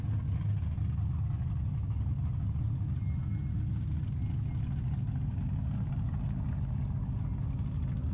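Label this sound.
car engine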